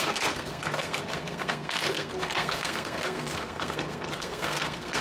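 Plastic snack bag of cookies crinkling and crackling in irregular bursts as it is pulled open and handled.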